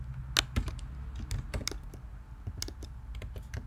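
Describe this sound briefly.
Typing on a computer keyboard: irregular key clicks in quick runs with short pauses, over a steady low hum.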